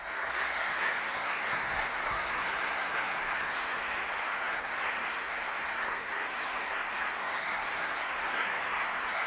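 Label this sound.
audience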